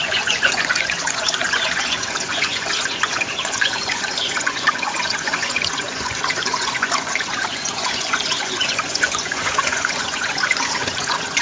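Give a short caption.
Water trickling steadily in a shallow rocky stream.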